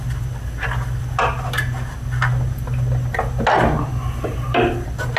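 Scattered small clicks and taps of a screwdriver turning an Allen screw into a motorcycle driving-light mounting bracket, the light's housing knocking lightly against the bracket; the loudest click comes about three and a half seconds in. A steady low hum runs underneath.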